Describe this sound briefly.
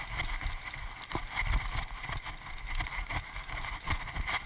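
A runner's footfalls on a dirt trail, going downhill: a quick, steady series of low thumps, one with each stride, the camera jolting with them.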